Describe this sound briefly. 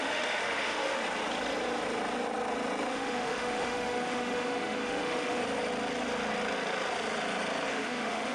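Air ambulance helicopter climbing overhead: loud, steady rotor and turbine engine noise.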